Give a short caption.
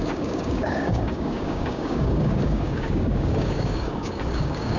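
Wind buffeting the microphone.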